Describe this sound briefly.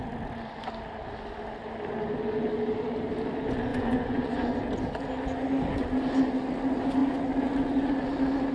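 Electric bike cruising along with a steady whine from its drive.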